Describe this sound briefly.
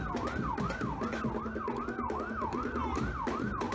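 Emergency-vehicle siren sweeping slowly up and down.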